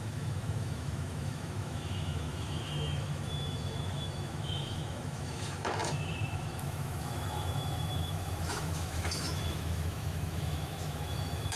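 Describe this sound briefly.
Hot oil sizzling faintly under a steady low hum while a batch of fried karasev drains on a perforated steel ladle over the pan.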